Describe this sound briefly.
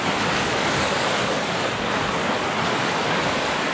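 Small ocean waves breaking and washing up a sandy beach: a continuous rush of surf that swells and eases gently.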